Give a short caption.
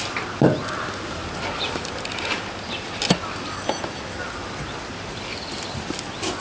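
Steel tire irons clicking and knocking against a spoked motorcycle rim while a new knobby tire is levered onto it.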